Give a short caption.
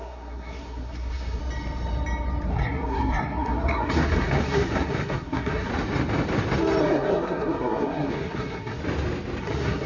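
GE diesel freight locomotives approach, their engines a low rumble.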